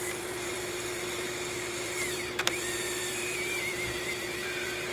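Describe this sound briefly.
Lego Technic 8258 crane truck's battery-powered electric motor running with a steady whine, on dying batteries.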